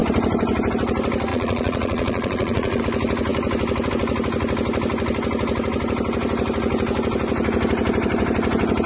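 Engine of a water pump running steadily, with an even, fast firing beat.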